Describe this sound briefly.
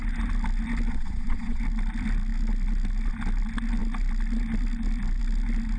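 Loud, steady rumble of wind buffeting the microphone and knobbly mountain-bike tyres rolling over a dirt and gravel track, heard from a camera mounted on the handlebars.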